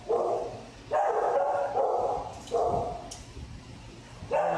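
Shelter dogs barking in a kennel room, about five separate barks spread over a few seconds, each trailing off in echo.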